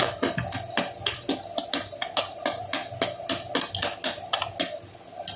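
Typing on a computer keyboard: a quick run of key clicks, about four a second, that stops about four and a half seconds in, with a couple more keystrokes near the end.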